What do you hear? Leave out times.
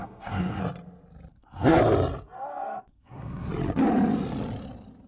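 A tiger roaring over and over: a long string of short, loud roars and growls with brief pauses between them.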